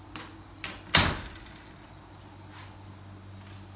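A single loud, sharp knock about a second in, like a door shutting, after two lighter clicks, over a steady low hum.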